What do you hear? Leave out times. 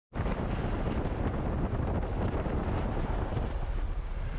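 Vehicle driving along beach sand.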